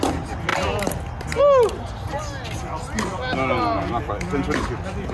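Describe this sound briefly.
Pickleball paddles striking the hard plastic ball.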